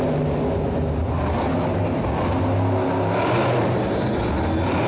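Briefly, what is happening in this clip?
Monster truck's supercharged V8 engine revving hard and running loud, with surges in loudness as the throttle opens.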